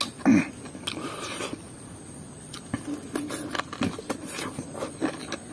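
Close-up eating sounds of a person biting and chewing pork on the bone. There is a loud mouth sound about half a second in, then a run of small, irregular chewing clicks.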